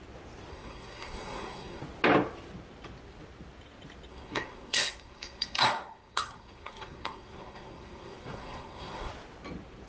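A Kronenbourg 1664 Blanc beer can and glasses handled on a glass-topped table: scattered clicks and knocks, the loudest about two and five and a half seconds in, and a sharp crack with a brief hiss about four and a half seconds in as the can's tab is pulled open.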